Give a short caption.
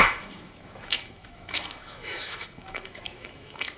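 A person chewing and biting a mouthful of pizza close to the microphone: irregular mouth clicks and smacks.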